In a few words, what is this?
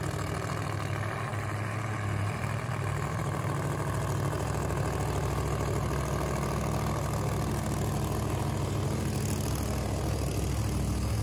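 car engine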